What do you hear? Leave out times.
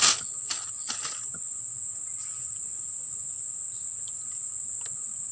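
Steady high-pitched drone of insects.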